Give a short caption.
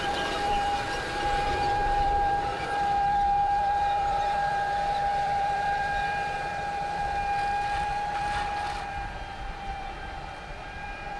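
A steady, high-pitched mechanical whine, one held tone with fainter overtones, over a low rumble.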